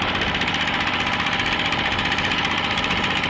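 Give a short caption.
Small fishing boat's engine running steadily under way, loud and unbroken, with water rushing past in the wake.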